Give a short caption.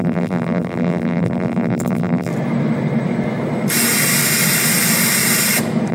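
CNC spring coiling machine running with a steady hum and faint light ticks while coiling very fine wire.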